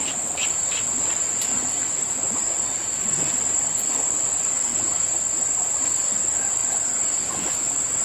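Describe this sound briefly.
Insects trilling steadily on one unbroken high pitch.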